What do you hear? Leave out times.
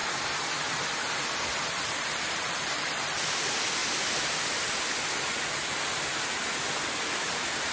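Waterfall pouring down rock into a pool: a steady rush of falling water, its brightness shifting a few times.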